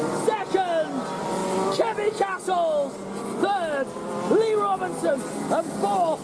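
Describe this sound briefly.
Several 125cc two-stroke TAG kart engines running on track.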